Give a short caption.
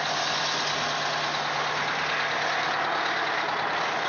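Detroit Diesel 8V92 two-stroke V8 diesel idling steadily, with an even, unbroken drone. It has been freshly tuned with new stock-size injectors, both banks' injectors synced and the timing set, and the owner says it runs very good at idle.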